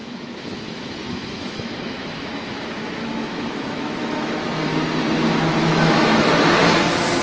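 Yellow NS double-deck electric passenger train pulling out past the platform: the rolling noise of its wheels on the rails grows louder and is loudest about six and a half seconds in as the last carriage goes by. A low steady motor hum joins from about four and a half seconds in.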